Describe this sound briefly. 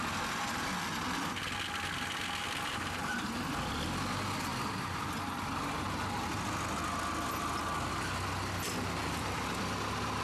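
Engine of a tracked rice-hauling cart running steadily as the cart crawls on its tracks under a load of rice sacks.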